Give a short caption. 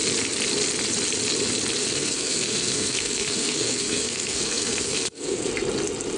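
Whole striped red mullet deep-frying in hot oil in a steel wok: a steady sizzle.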